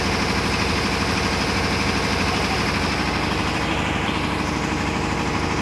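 Pneumatic impact wrench rattling as it undoes the damper pulley bolts on a Cummins KT1150 diesel engine's crankshaft, over a steady low drone. The high rattle thins out about three and a half seconds in.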